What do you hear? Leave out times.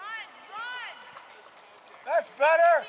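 People's voices calling out.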